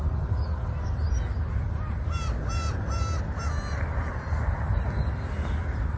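A bird gives a quick series of about five harsh calls around two to four seconds in, over a steady low outdoor rumble.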